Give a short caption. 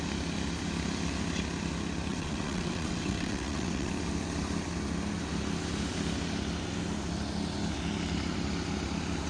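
Two walk-behind concrete power trowels ("helicopters") running steadily, their small petrol engines droning at a constant speed as the spinning blades finish fresh concrete.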